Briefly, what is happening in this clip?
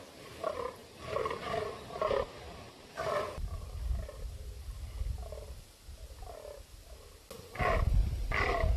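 Fallow bucks in the rut croaking.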